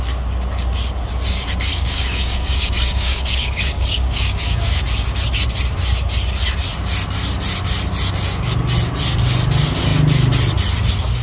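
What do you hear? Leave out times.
Hand sanding of a Siamese rosewood walking stick.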